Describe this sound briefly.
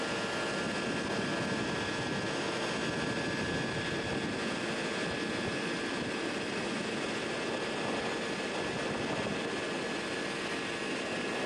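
Microlight trike's engine and propeller running steadily in flight, heard from on board with wind rushing over the microphone.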